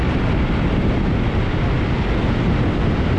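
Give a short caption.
A motorcycle being ridden, its engine running under a steady rush of wind on the microphone.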